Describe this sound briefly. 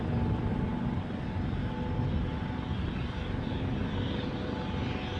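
Airbus AS365 Dauphin helicopter running on the ground with its rotor turning: a steady twin-turbine whine with a few held tones over a low rumble.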